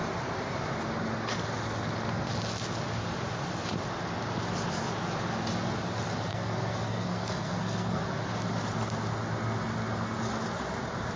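Steady hum and rush of rooftop air-conditioning machinery running, with a few faint clicks.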